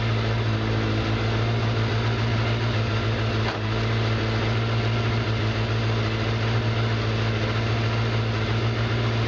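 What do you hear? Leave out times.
1981 Kawasaki GPZ 550's air-cooled inline-four engine idling steadily with the clutch disengaged.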